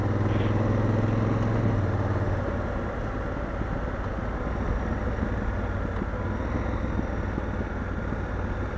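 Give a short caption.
Motorcycle engine running at road speed, heard from on the bike with wind and tyre noise. The engine note changes pitch a couple of times as the throttle changes.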